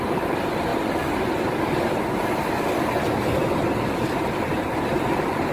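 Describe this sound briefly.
A car driving at highway speed: a steady hum of tyres on the road and the engine running.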